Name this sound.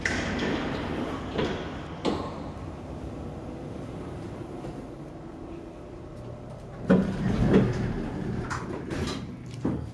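elevator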